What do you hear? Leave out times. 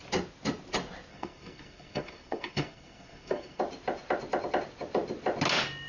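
Scattered metallic clicks, taps and knocks of hands and tools working worn brake pads out of a snowmobile's brake caliper.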